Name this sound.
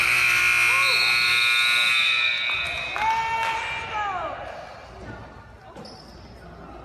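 basketball game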